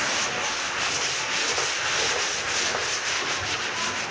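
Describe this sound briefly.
A duster being rubbed across a chalkboard, wiping off chalk writing: a continuous scrubbing, rubbing sound.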